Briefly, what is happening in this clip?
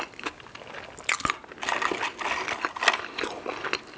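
A person eating a saucy cheeseburger close to the microphone: bites, wet chewing and lip smacks in an irregular stream of clicks.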